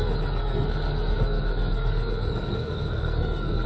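Bombardier Flexity E2 tram creeping along the track under its own power: a steady low rumble with a constant high hum from its equipment running over it.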